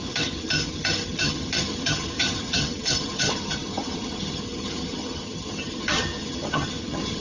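Stainless-steel cutting cone of a Saladmaster food processor clicking metal on metal as it is turned at the machine, about three clicks a second for some three and a half seconds, then two single clinks later.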